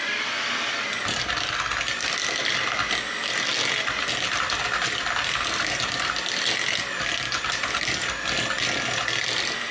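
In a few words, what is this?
hand mixer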